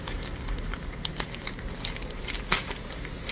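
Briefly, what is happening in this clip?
Thin paper wrapping crinkling and rustling as it is handled and opened to take out drone propellers, with scattered sharp crackles.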